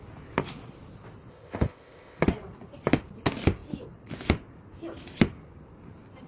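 Kitchen knife cutting zucchini and then onion on a plastic cutting board: about ten sharp chops at an uneven pace, each blade strike knocking on the board.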